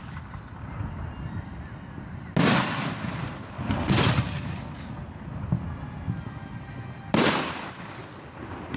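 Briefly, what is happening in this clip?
Aerial fireworks going off during a display.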